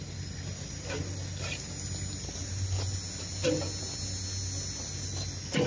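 Occasional knocks and scrapes from a shovel and cardboard being handled on a compost bed, the loudest near the end, over a steady low hum and a faint high hiss.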